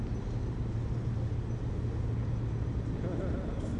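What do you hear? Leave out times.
Steady low hum of a city centre, with faint voices of people walking by.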